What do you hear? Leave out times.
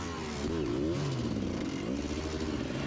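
Dirt bike engine revving up and down over and over, its pitch rising and falling with each blip of throttle, as the bike is ridden slowly over rocks and through shallow water.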